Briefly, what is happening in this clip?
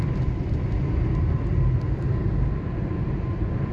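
Steady cabin noise of a car cruising on a concrete highway: low tyre rumble and engine drone.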